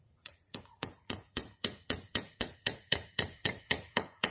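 Hammer tapping a spile into a sugar maple's trunk: quick, light strikes about four a second, each with a metallic ring, starting about half a second in.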